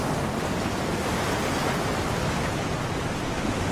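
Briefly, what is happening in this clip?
Sea waves washing against the shore, with wind buffeting the microphone.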